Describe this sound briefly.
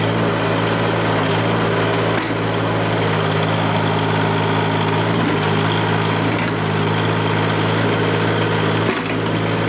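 Tractor engine running steadily to drive a backhoe as its bucket digs soil around an old tree stump, with a few sharp knocks from the bucket striking the stump or stones.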